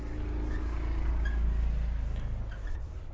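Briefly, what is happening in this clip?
Handheld eraser rubbing back and forth across a whiteboard, wiping off written marker text in continuous strokes.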